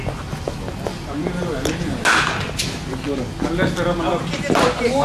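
A sharp crack about two seconds in, typical of a cricket bat striking a hard ball, ringing on in a large echoing hall, then a second, quieter knock about four and a half seconds in.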